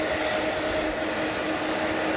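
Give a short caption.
Jet airliner engines running steadily: a constant rushing noise under a level whine that neither rises nor falls.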